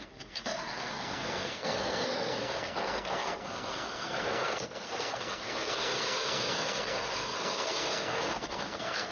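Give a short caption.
Fingernails scratching and tapping on a cardboard egg carton.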